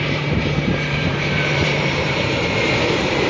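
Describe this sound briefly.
A jet airliner on its landing approach, flying low overhead. Its engines make a steady high whine over a low hum that grows louder as it nears, and the whine falls slowly in pitch.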